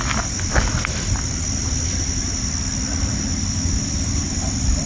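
Steady high-pitched chorus of summer insects, with a low rumble underneath and a single sharp click about a second in.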